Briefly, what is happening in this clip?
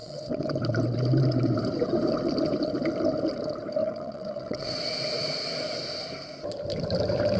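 Scuba diver breathing through a regulator, heard through an underwater camera housing. Each breath has a short hiss on the inhale.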